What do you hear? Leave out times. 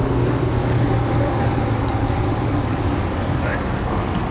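Steady road and engine drone heard from inside a car cruising at freeway speed, low and even throughout.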